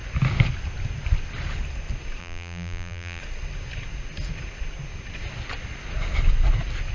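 Wind buffeting the microphone in uneven low rumbles over moving river water, loudest briefly near the end.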